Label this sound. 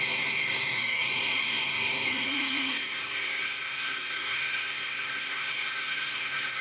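rotary tool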